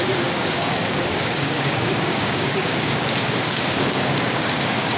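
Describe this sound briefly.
Steady rain falling on a street: an even hiss with a few sharper drop taps here and there.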